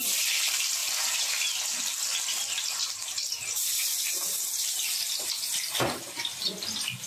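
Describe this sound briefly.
Thin cassava slices sizzling in hot oil in a small steel wok.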